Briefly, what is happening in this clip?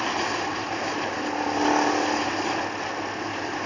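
Keeway Superlight motorcycle engine running under way, its note slowly rising in pitch as it pulls.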